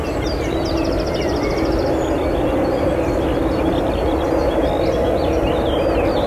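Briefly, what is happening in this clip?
Birds chirping and calling over the steady hum of distant jet aircraft engines.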